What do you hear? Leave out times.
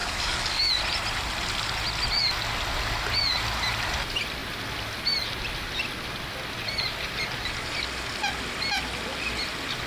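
Common moorhen chicks peeping.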